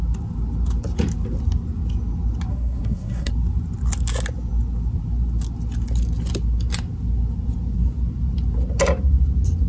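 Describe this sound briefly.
Utility knife blade shaving thin curls off a bar of white soap: irregular crisp clicks and scrapes as the flakes snap off and drop, over a low steady rumble.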